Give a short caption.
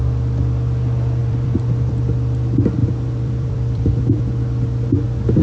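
Steady low electrical hum of the recording's background, with a few faint short knocks scattered through it.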